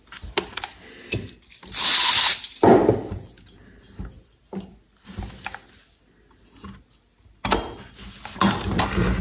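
Handling noise of a chainsaw cylinder being worked down over its piston while the second piston ring is squeezed in by hand: small clicks and metal rubbing. A brief loud hissing burst comes about two seconds in, then a sharp click, and a cluster of knocks near the end as the cylinder goes down over the ring.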